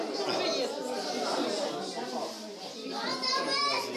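Many people talking at once in a room, a babble of overlapping conversation. One higher voice stands out near the end.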